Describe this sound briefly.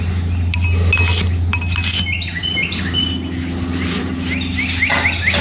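Scattered light metallic clicks and clinks from the parts of a disassembled Winchester 9422 lever-action .22 rifle being handled while its receiver is wiped out with a rag. Birds trill repeatedly in the background.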